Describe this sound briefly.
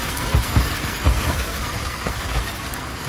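Rain falling on a car-side tent: a steady patter on the fabric and clear panels, with scattered soft thuds of heavier drops.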